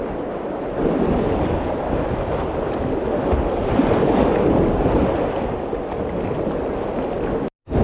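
River rapids rushing and churning around a kayak, with wind buffeting the microphone. The sound cuts out for an instant about seven and a half seconds in, then comes back a little louder.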